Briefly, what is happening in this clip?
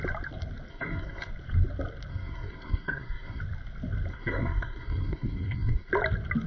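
Underwater sound heard through a GoPro's waterproof housing: a low rumble of moving water with frequent irregular clicks and crackles.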